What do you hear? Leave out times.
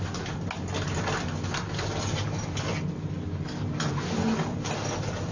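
1961 Schindler elevator running.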